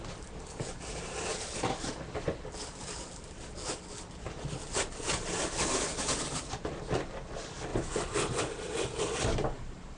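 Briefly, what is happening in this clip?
Stiff plastic blister packaging being cut along its edge with a knife and worked open: irregular crinkling and scraping of plastic with sharp snaps.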